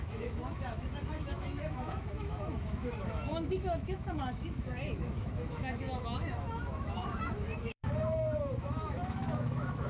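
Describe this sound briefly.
Voices talking over the steady running of the small engine of an antique-style amusement-ride car.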